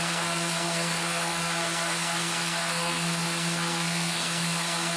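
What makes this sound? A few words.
orbital sander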